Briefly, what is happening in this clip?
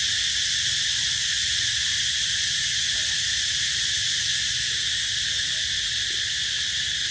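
Loud, steady chorus of insects: a continuous high-pitched buzzing that runs on without a break.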